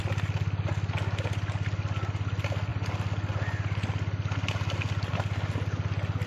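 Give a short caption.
Water trickling, gurgling and splashing as a crowded mass of small fish fry churns the surface in a netted pen, over a steady low mechanical hum.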